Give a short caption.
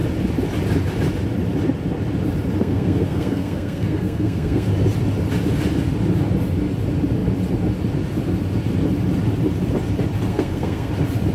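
A train running along the track: a steady low rumble with a few faint clicks now and then.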